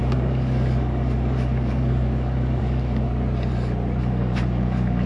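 A Ferrari's engine idling steadily in the background, its exhaust note a low, even drone.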